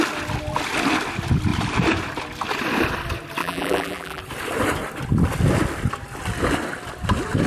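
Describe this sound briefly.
Muddy water splashing and sloshing in irregular bursts as a pot scoops through the shallow water of a flooded rice field.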